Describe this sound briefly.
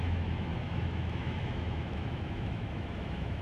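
Cessna 172's engine and propeller heard from inside the cabin over wind noise.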